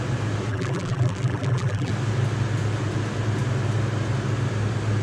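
A steady low hum over an even hiss, from a running motor or machine, with a couple of faint clicks near the end.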